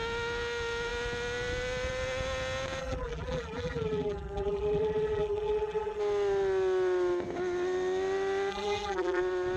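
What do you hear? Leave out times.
Yamaha YZF-R6 inline-four racing engine held high in the revs under race conditions. Its high-pitched note drops several times as the rider slows and rises again as he accelerates, with brief stumbles at gear changes, over a rush of wind.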